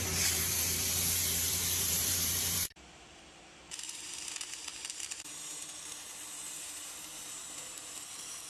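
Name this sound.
water jet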